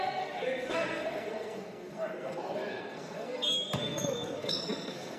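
Indistinct voices of players and spectators echoing in a gymnasium, with a few short, high squeaks of sneakers on the hardwood court a little past the middle.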